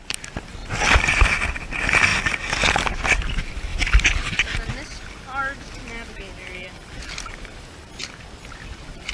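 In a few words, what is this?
footsteps in water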